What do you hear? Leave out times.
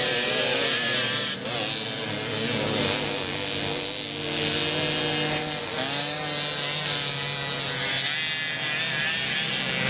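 Racing moped engines buzzing and revving hard, their pitch climbing again and again and dropping back at each gear change, with more than one engine heard at times.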